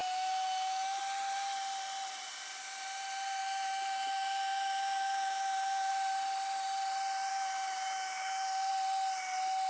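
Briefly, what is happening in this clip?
Random orbital sander running with 2000-grit paper on epoxy resin, giving a steady high-pitched whine.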